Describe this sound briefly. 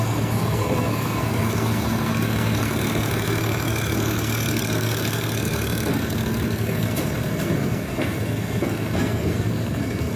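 Running noise of a passenger train heard from aboard a moving coach: a steady rumble of wheels on the rails with a low hum and a few faint clicks.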